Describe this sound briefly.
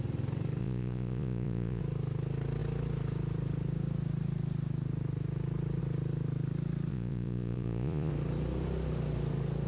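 Honda Rubicon ATV's single-cylinder engine running close up under steady throttle as it drives through deep mud and water, its pitch holding with only small rises and dips.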